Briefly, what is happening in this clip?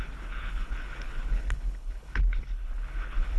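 Wind buffeting a helmet-mounted camera's microphone while riding a dirt trail: a steady low rumble with a hiss of rushing air and tyre noise, broken by several sharp knocks.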